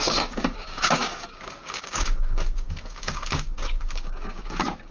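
Cardboard hobby box flaps and foil-wrapped trading-card packs being handled, with irregular crinkling, rustling and scraping.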